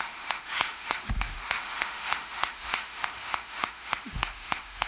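Audience clapping together in a steady rhythm, about three claps a second, over a light crowd hubbub, with a low thud about a second in and another near the end.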